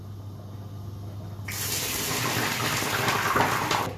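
About halfway through, liquid hits a hot frying pan on a gas hob and sizzles and boils up loudly with a steady hiss. The hiss drops away suddenly near the end.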